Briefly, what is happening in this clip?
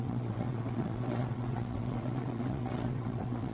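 KAPAS portable countertop dishwasher running a wash cycle: its pump hums steadily while water sprays inside.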